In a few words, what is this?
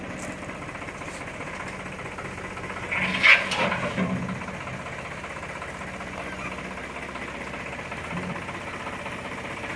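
tractor engine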